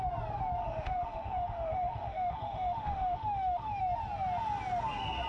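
Convoy escort vehicle's siren sounding a fast repeating falling wail, about two and a half sweeps a second, over the low rumble of vehicles; a short steady high tone joins near the end.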